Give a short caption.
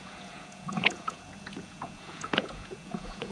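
Small boat on a calm sea.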